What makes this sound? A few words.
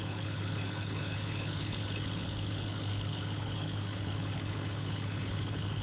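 crossing bell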